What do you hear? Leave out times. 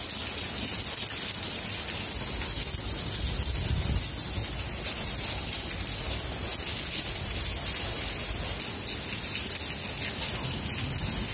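Steady, dense rushing hiss, like heavy rain, that starts and cuts off abruptly.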